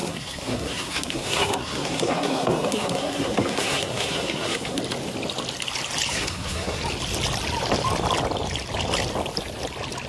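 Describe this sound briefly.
Lake water slapping and splashing against a kayak hull, in irregular sharp splashes, with a softer rushing of water or wind later on.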